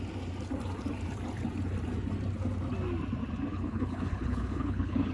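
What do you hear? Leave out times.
A boat's motor running steadily while the boat is under way: a constant low hum with an even wash of water noise over it.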